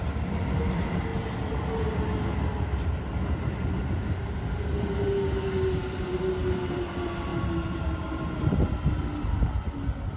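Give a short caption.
Keio Line electric commuter train running past on the track, wheels rumbling on the rails while its motor whine falls slowly in pitch as the train slows for the station.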